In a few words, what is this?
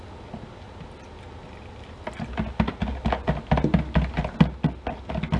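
stick blender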